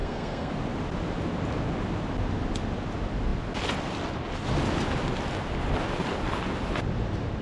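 Ocean surf washing and wind buffeting the microphone, a steady rushing noise heaviest in the low end, with a few sharp clicks through the middle and near the end.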